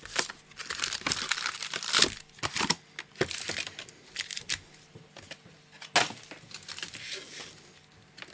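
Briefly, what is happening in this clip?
Pokémon booster boxes being torn open and their foil-wrapped booster packs crinkling as they are lifted out and stacked, in irregular bursts of tearing and rustling with light knocks between.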